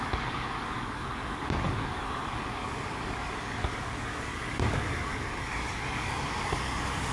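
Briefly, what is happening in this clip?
Aerial fireworks shells bursting at a distance.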